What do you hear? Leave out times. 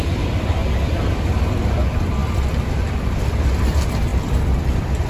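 Inside the cabin of a Mercedes-Benz OH 1526 NG bus on the move, a loud, steady low engine and road rumble.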